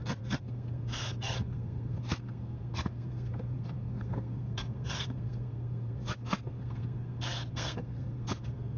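Thin plywood slats squeaking and scraping against each other and the frame as they are handled and fitted, about a dozen short, irregular squeaks over a steady low hum.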